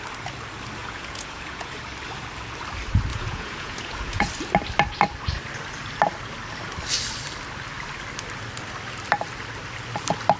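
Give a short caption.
Hands handling ingredients over a wooden mortar: scattered small clicks as chilies and garlic are broken up.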